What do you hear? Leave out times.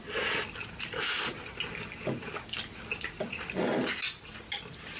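Close-up eating sounds of spicy instant ramen noodles: irregular wet slurps and chewing.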